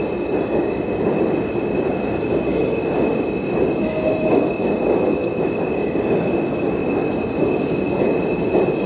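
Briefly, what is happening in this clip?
New York City subway train pulling into the station alongside the platform, its cars rumbling over the rails with a steady high-pitched squeal on top.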